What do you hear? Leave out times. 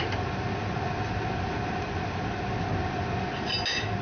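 Steady background hum.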